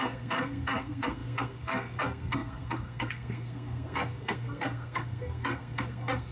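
Commodore Amiga A1000's built-in 3.5-inch floppy drive clicking about three times a second as its head steps across the Workbench 1.3.2 disk while it boots, with a short pause about halfway through. A steady low hum runs underneath.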